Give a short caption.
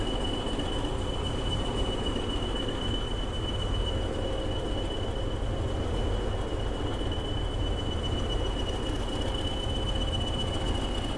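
English Electric Class 20 diesel locomotive standing with its engine idling: a steady low rumble with a constant high turbocharger whistle on top.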